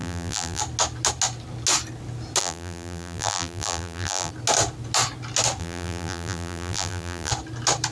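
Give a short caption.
Two Beyblade Burst spinning tops clashing in a plastic stadium.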